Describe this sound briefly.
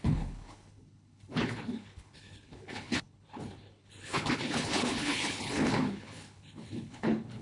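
Broom sweeping a wooden parquet floor: scraping strokes of the bristles with several knocks and bumps.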